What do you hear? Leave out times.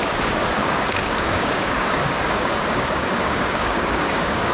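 Fast river riffle water rushing steadily.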